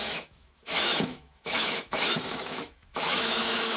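Ryobi RPD18C 18V brushless combi drill in low gear at maximum torque, driving a large screw into pine without a pilot hole. The drill runs in several short stop-start bursts, then in a longer steady run from about three seconds in.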